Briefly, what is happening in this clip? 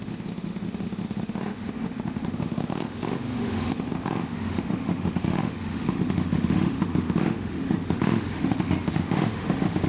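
1966 Harley-Davidson Panshovel 1200 V-twin engine running and growing steadily louder, with scattered clicks and clatter.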